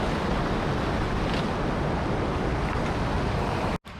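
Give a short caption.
Mountain stream rushing over rocks: a steady wash of water.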